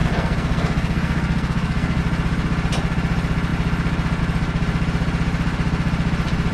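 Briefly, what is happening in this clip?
Portable bandsaw mill's engine idling steadily while the sawhead stands still, with a few faint clicks.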